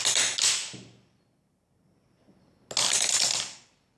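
Rapid clattering of a homemade toy of two pencils joined by a rubber band as it spins and flaps. Two bursts of quick clicks, each about a second long: one at the start and one about three seconds in.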